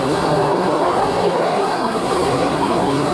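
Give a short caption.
Freight train cars passing close by: a loud, steady noise of steel wheels running on the rails, unbroken throughout.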